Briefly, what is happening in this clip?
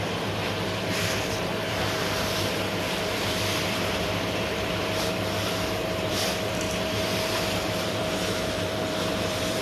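Steady hum of an aquarium air pump with a constant whine, over the hiss of air bubbling through a sponge filter, with a few faint ticks.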